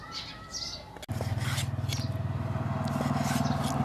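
Small birds chirping, then about a second in a motorcycle engine cuts in and runs steadily, the loudest sound, with a few sharp taps of a knife on a wooden chopping block as beef liver is sliced.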